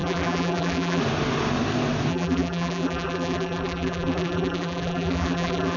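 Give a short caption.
A pack of Fastrak crate late model dirt-track cars racing, their crate V8 engines running together in a loud, continuous drone.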